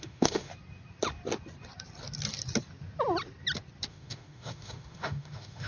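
Grey francolin giving short, soft downward-sliding call notes, a quick cluster of them about halfway through, amid scattered sharp clicks.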